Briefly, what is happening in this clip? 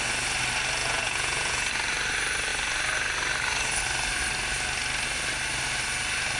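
Air ambulance helicopter on the ground with its engines running: a steady whine over a low hum that holds level throughout.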